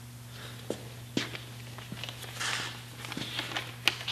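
Handling noise: paper rustling and a few light clicks as a letter and a pair of sunglasses are handled, getting busier toward the end, over a steady low hum.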